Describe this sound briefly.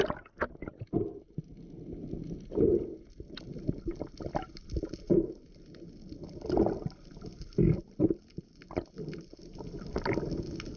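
Water sloshing and gurgling, with irregular knocks and splashes throughout.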